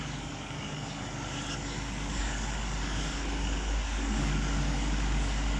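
Diesel engine running steadily with a low hum, growing gradually louder as it is approached.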